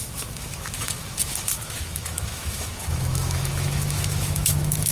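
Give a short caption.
Small twig campfire crackling.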